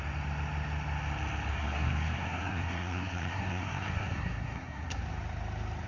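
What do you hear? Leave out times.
Heavy diesel truck engine running hard, its revs rising and falling as the truck, stuck in mud, is driven to get it free.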